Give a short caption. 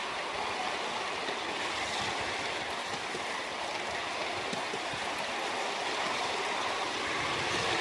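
2.5-inch gauge LBSC Ayesha live-steam locomotive and its riding trolley running along a miniature railway track: a steady running noise of small wheels on the rails.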